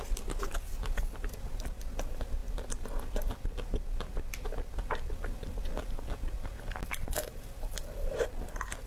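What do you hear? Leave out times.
Close-miked biting and chewing of a chocolate-coated ice cream bar with nuts: the hard chocolate shell cracking and crunching in many quick, irregular crackles, over a steady low hum.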